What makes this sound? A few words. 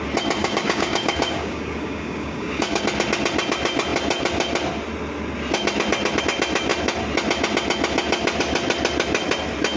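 hydraulic breaker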